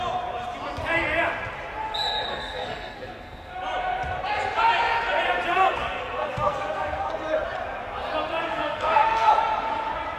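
Players' voices calling and shouting across a large echoing indoor football hall, with the dull thuds of a football being kicked. A single high whistle blast, held for over a second, sounds about two seconds in.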